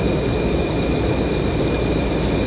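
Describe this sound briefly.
Steady, faint background hum and hiss with a thin, high, steady tone running through it.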